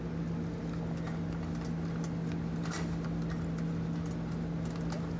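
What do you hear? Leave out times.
Cordless ratchet set on a 10 mm bolt at the axle's leaf spring perch.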